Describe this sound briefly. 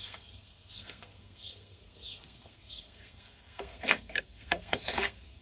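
Electric drill running steadily as a twist bit cuts into a steel bar held in a vise, with a constant tone over the motor noise.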